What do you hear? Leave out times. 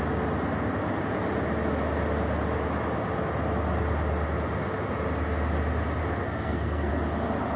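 Class 43 HST diesel power car passing at close range, its engine running with a low throbbing drone over the rumble of the train.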